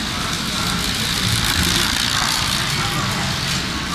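Track bicycles passing close by on a concrete velodrome: a swelling whoosh of tyres that peaks about two seconds in, over a low murmur in the hall.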